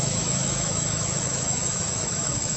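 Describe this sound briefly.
Steady outdoor background: a constant high-pitched insect drone over a low rumble, with no calls from the monkeys.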